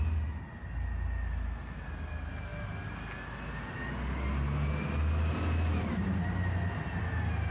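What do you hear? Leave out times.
Natural-gas Freightliner M2 garbage truck with an Amrep automated side-loader arm running under load, its engine and hydraulics whining while the arm dumps a cart.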